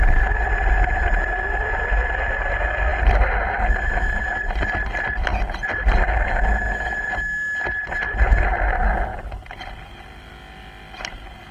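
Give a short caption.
Radio-controlled car running, heard on board: a steady high motor whine over the rumble of its wheels on the concrete floor.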